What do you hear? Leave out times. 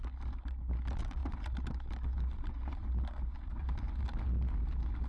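Mountain bike clattering and rattling over a rocky trail, with dense quick knocks, under wind buffeting the microphone in a constant low rumble.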